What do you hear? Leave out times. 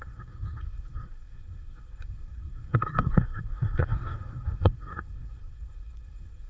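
Muffled sloshing and splashing of a dog wading through a shallow stream, over a steady low rumble, swelling louder several times.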